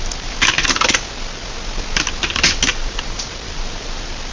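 Computer keyboard keystrokes: a quick run of clicks about half a second to a second in, then a few scattered clicks between about two and three and a half seconds, over a steady hiss.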